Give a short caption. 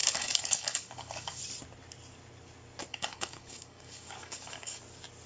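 Clear plastic toy packaging bags crinkling as they are handled, in several bursts, with scattered light clicks of hard plastic toy pieces.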